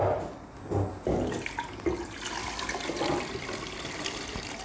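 Juice poured from a glass bowl into a glass pitcher: a few splashes in the first two seconds, then a steady pouring stream filling the pitcher.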